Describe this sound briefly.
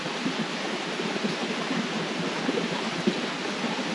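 River water flowing steadily, a continuous rushing and burbling.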